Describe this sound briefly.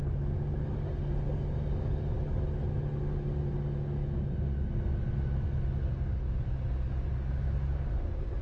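A car driving on a dirt road: steady engine and tyre rumble.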